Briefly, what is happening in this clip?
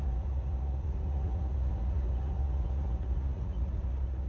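Semi-truck diesel engine droning steadily inside the cab, with road and tyre noise, as the rig coasts down a long downgrade held back by its engine brake.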